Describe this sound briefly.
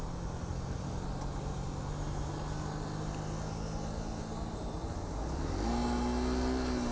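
Motorcycle engine running under way with a steady rush of wind noise.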